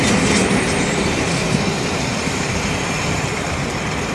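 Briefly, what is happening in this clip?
Railway passenger coaches rolling past, their wheels rumbling and clicking over the rail joints.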